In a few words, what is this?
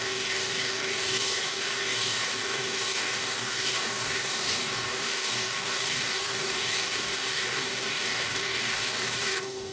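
drum sander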